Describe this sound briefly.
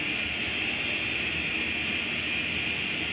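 Automatic car wash machinery running with a steady, even rushing noise.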